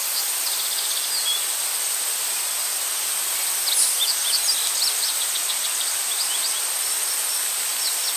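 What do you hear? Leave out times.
Outdoor nature ambience: a steady high-pitched hiss with many quick, high chirps and trills from small birds or insects, coming in clusters over the hiss.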